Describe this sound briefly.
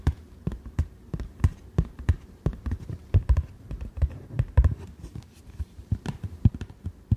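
Fingernails tapping and handling a small printed card close to the microphone.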